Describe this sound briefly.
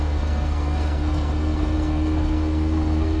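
Piaggio Ape three-wheeler's small engine running at a steady pace, a constant drone heard from inside the cab.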